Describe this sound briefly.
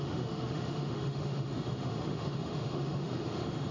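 Model jet's turbine engine running steadily at idle, heard close up from under the fuselage.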